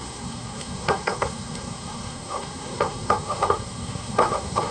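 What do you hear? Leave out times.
Black electrical tape being pulled off its roll and wound around a wire connection: quiet crackling and clicking in several short, irregular clusters.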